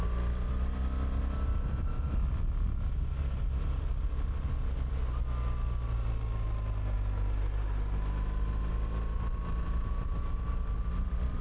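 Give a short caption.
BMW R1300GS's boxer-twin engine running under way, its note rising and falling several times as the throttle is opened and rolled off, over a steady heavy rumble of wind and road noise.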